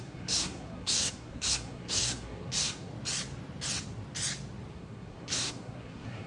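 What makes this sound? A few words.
spray can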